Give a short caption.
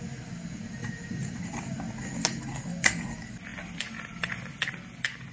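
Stone pestle knocking and grinding spice seeds in a stone mortar.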